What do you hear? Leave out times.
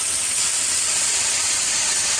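Badger airbrush hissing steadily as compressed air sprays paint onto model railroad track.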